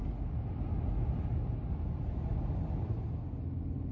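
Pickup truck driving at highway speed, heard from inside the cab: a steady low engine drone under tyre and road noise.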